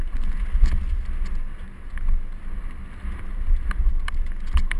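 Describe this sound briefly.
Mountain bike descending a rocky trail, recorded by a GoPro HD Hero riding along: wind buffeting the microphone over a continual rattle of the bike and knocks of the tyres over stones.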